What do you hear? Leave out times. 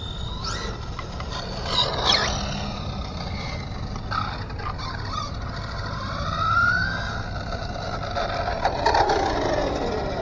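Team Associated DR10 RC drag car's brushless electric motor whining, rising in pitch as the car accelerates down the street. Later the whine rises and falls again as the car makes another run. A steady low background noise runs underneath.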